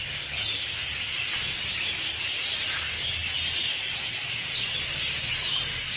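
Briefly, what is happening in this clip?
Continuous chatter of a flock of budgerigars, a dense, even twittering without pause.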